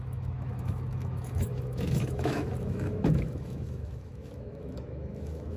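Keys jangling and a metal door's knob latch clicking as a steel door is unlocked and pushed open, with one sharp knock about three seconds in, over a steady low hum.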